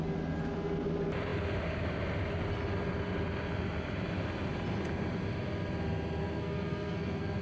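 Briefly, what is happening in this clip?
Diesel engine of a compact earthmoving machine running steadily at working speed, with a steady whine over it.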